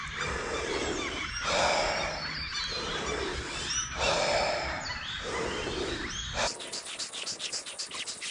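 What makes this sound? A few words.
breathing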